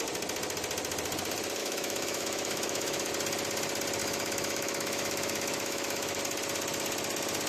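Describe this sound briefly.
Multi-head industrial embroidery machine stitching at high speed, a loud, dense, fast rattle of many needles.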